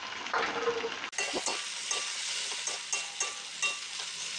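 Chopped tomatoes sizzling in hot oil and butter in a metal wok, with a spatula scraping and clicking against the pan as it stirs them. The sizzle grows louder about a second in.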